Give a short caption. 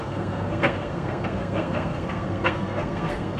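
Bosch Exxcel condenser tumble dryer running mid-cycle with a load of towels: a steady motor-and-fan hum under the drum's turning.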